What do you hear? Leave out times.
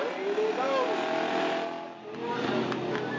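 Engines of the event vehicles, a school bus among them, running and revving as they drive the track, mixed with shouting and voices from the crowd. The sound drops out briefly several times.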